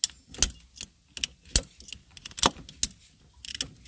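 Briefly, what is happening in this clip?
A hand cutter clicking and snapping as it is squeezed through a 3/4-inch rubber heater hose.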